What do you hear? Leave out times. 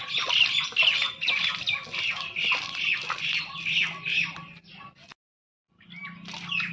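Birds squawking and chirping, with the light splatter of water flicked by hand from a steel bowl onto a bare-earth courtyard.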